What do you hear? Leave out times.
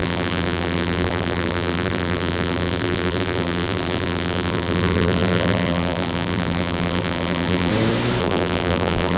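Many Simson two-stroke moped engines running together in a riding column, a continuous loud engine din.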